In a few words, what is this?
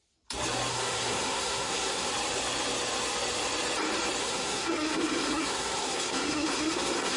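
bandsaw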